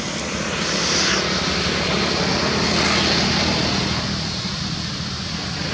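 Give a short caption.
Continuous engine drone with a low steady hum, swelling and fading several times, with a rushing hiss at each swell.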